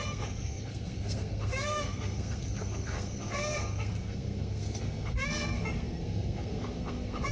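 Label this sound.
chicken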